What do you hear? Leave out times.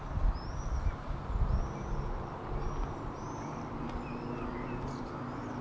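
Small birds giving many short, high chirps over a steady low outdoor rumble.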